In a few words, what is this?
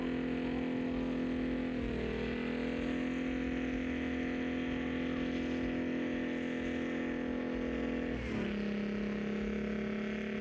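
tractor engine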